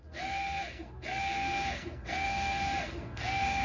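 Renault Grand Scenic Mk3 electric parking brake caliper motor, powered straight from a 12 V battery with reversed polarity, whining as it winds the parking brake mechanism back off. It comes in repeated runs about once a second, each rising in pitch, holding steady, then falling away.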